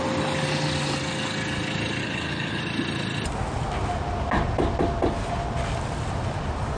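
Four quick knocks on a front door, evenly spaced, the first the loudest.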